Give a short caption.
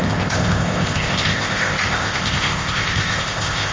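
Steady low rumble of travel along a paved road, with a few sharp clicks.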